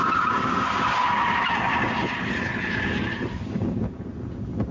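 A drifting car's tyres squealing as it slides through a bend, with its engine running. The squeal fades out about three and a half seconds in as the car draws away.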